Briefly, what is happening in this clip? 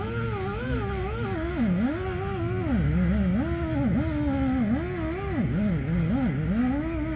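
Air-powered grinder with a grinding stone, running and grinding into the steel of the trailer's jack-mount hole. Its pitch repeatedly sags and recovers as the stone bites and eases off, over a hiss of air.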